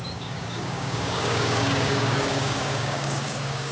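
Scania tanker lorry with a tank semi-trailer driving past: engine and tyre noise build to a peak about two seconds in, then fade as it moves away.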